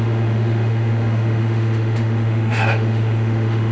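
Steady low electrical hum with a stack of overtones above it, and a short rustle about three seconds in.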